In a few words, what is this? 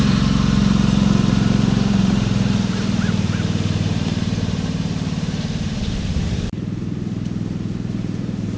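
utility vehicle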